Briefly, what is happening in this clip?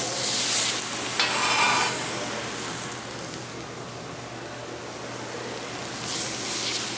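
Wagyu steaks sizzling as they sear in rendered beef fat on a hot flat-top griddle, with no added oil.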